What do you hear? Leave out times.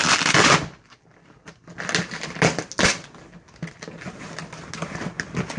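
Packing tape being peeled and torn off a cardboard shipping box, with crinkling of a plastic packing-slip pouch.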